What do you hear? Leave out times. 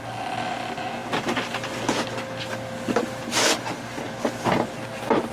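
Things being handled and moved about: scattered light knocks, clicks and rustles.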